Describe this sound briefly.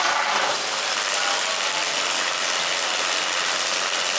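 12-volt DC oil transfer pump running steadily on a 12 V 7 Ah battery, pushing thick cooking oil through a hose into a plastic jerrycan.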